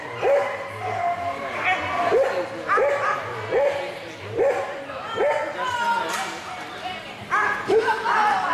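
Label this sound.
dog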